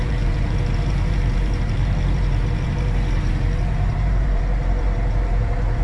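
Tractor engine running steadily at working revs, about 1300 rpm, while it drives a feeder wagon feeding out along the barrier, heard from inside the cab with a steady whine over the low engine hum.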